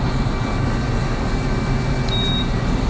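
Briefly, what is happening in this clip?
Okuma LU-15M CNC chucking lathe running, its spindle turning at about 1200 RPM while a turret tool machines the part.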